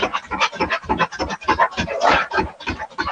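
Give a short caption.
Hand-pumped whipped cream maker being worked.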